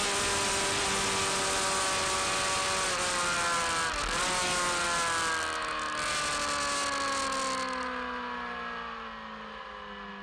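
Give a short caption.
Motorcycle engine at racing speed, heard from a camera on the bike.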